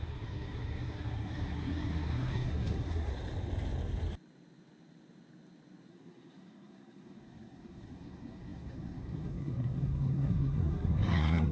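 A 1978 Chevy C20 pickup's 350 V8 driving past twice. The engine grows louder and drops in pitch as the truck goes by about three seconds in, then cuts off suddenly. A second, quieter approach builds to its loudest near the end as the truck passes again.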